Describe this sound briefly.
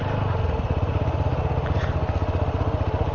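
Yamaha R15 single-cylinder motorcycle engine running steadily at low speed, chugging over a rough, rocky dirt track, with a couple of brief clicks.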